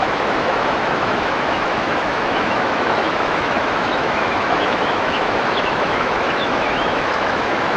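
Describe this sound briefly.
Sierra Nevada mountain creek flowing: a steady, even rush of water with faint small splashes.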